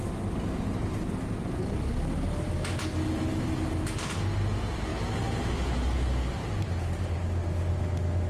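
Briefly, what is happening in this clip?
Scania OmniCity N230UD double-decker bus heard from inside, its diesel engine and gearbox driving along, the whine rising and falling several times as it speeds up and changes gear. A few sharp rattles from the body and fittings come through.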